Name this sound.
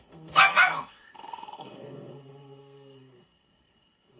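dog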